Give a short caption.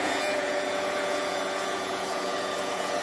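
CNC router spindle running and cutting grooves in a foam panel, with three saw-blade cutters mounted at once, while its dust extraction draws air: a steady rushing machine noise with faint steady whines.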